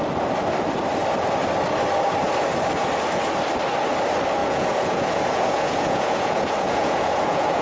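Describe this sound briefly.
Passenger train carriage running along the track, heard from its open window: steady wheel-on-rail noise.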